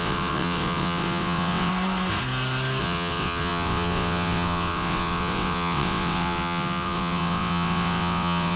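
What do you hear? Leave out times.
Mercedes-AMG CLA 45 race car's turbocharged four-cylinder engine heard from inside the cabin at racing speed.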